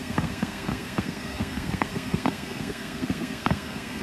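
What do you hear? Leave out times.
Fireworks popping and crackling over a steady boat-engine hum: two sharp bangs early on.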